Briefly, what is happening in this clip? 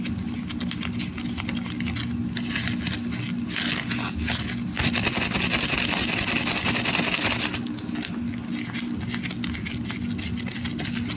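Nitrile-gloved hands handling polymer clay.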